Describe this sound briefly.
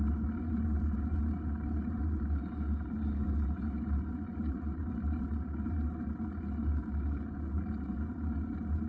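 Steady low rumble of wind on the microphone and road noise from a bicycle riding along a paved road.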